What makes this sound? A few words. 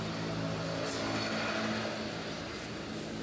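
bees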